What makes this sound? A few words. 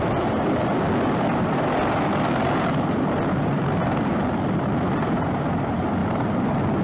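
helicopter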